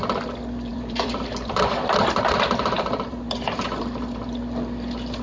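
Spoon stirring a thick, saucy ground turkey and vegetable goulash in a nonstick pot: wet squelching with irregular clicks and scrapes of the spoon against the pot, in clusters about a second in, around two seconds in and at three and a half seconds. A steady low hum runs underneath.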